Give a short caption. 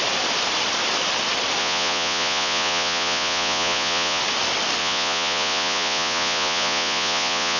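Rocky creek rushing and splashing over boulders in small rapids: a steady, even rush of whitewater.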